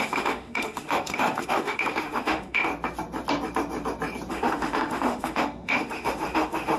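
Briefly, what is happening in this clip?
Garlic being ground in a stone molcajete: the stone pestle scraping and grinding against the volcanic-stone mortar in rapid, rhythmic strokes, with a few brief pauses.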